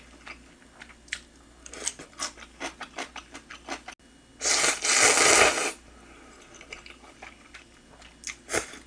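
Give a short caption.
A person eating: chewing, with the small clicks of chopsticks on a plate and bowl.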